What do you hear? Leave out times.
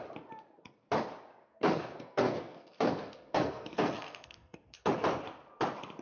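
Aerial fireworks shells bursting in a continuous barrage.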